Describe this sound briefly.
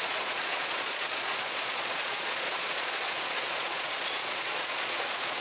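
Artificial waterfall: a single stream of water falling from a stone spout and splashing into a shallow pool, a steady, even rush of water.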